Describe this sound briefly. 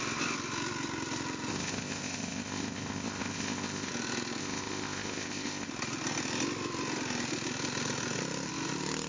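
Off-road motorcycle engine running while riding a trail, the throttle opening and closing so the engine pitch rises and falls.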